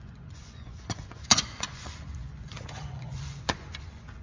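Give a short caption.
Hand tools clinking, rattling and scraping against exhaust fasteners and being set down.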